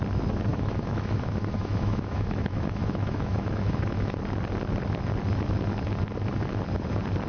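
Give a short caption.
DJI Phantom quadcopter's motors and propellers running steadily in flight: a constant hum with rushing rotor wash, heard loud and close from the camera mounted on the drone itself.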